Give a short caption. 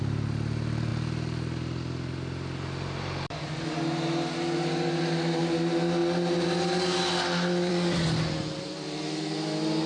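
Motorcycles taking a hairpin bend one after another, each engine rising in pitch as it accelerates out of the turn.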